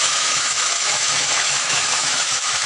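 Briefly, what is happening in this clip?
Marinated minced mutton (keema) sizzling steadily as it is slid into hot oil in a frying pan.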